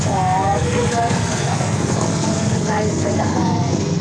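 Indistinct voices, too faint or distant for words, over a steady low rumble.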